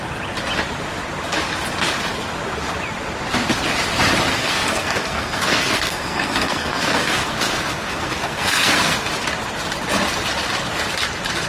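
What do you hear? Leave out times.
Palm fronds rustling and bamboo poles knocking as the fronds are handled and laid onto a small bamboo-framed roof.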